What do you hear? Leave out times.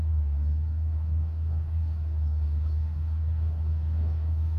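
Heavy diesel engine of earthmoving machinery running steadily, a constant deep drone.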